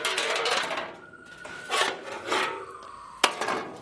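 Rubbing and scraping handling sounds on a workbench, with a sharp click a little before the end.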